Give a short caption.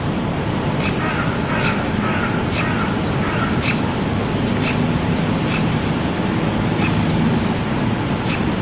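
Outdoor ambience of birds calling and chirping over a steady low rumble.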